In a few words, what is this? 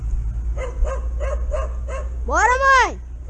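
dog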